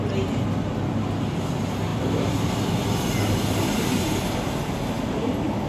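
Distant road traffic heard from high above the street: a steady low hum with a wash of passing vehicles that swells in the middle.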